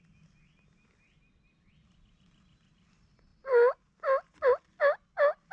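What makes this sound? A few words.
turkey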